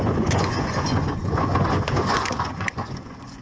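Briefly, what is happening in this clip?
Truck crash heard from inside the cab.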